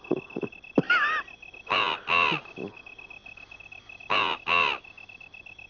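A bird giving harsh, caw-like calls: a short warbling call about half a second in, then two pairs of calls, each call about a third of a second long.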